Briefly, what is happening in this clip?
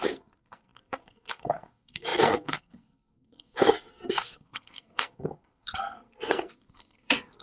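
Close-miked eating of noodle soup.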